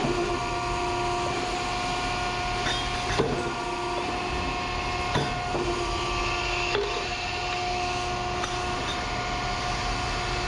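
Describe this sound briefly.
A steady machine hum with several fixed tones.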